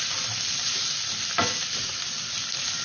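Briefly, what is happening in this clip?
Diced chicken sizzling as it fries in a metal frying pan, its own liquid already cooked off, while a wooden spoon stirs and scrapes it with scattered knocks against the pan.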